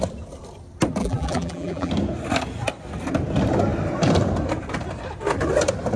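Skateboard rolling on a halfpipe ramp, its wheels rumbling over the surface, with a sharp clack about a second in as a board lands from an air, and a few lighter knocks after it.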